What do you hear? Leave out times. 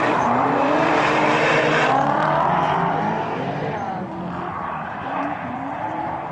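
Drift cars sliding through a corner, their engines revving up and down over and over while the tyres skid and squeal.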